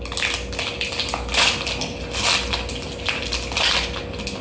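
Pokémon trading cards being handled and slid against one another in the hands: soft papery swishes and rustles, three of them louder.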